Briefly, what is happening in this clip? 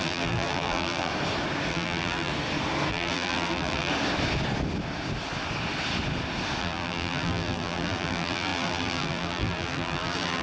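Twin-engine jet airliner's engines running steadily during pushback: a continuous whine and rush with no change in level.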